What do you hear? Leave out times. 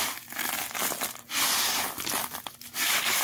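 A hand scrunching and stirring a pile of dry dirt, lint, confetti, plastic gems and coins: crunching and crinkling in quick bursts, with two pauses.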